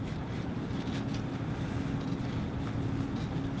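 Steady low rumbling hum with a faint held tone, the constant background noise of the recording, with a few faint ticks.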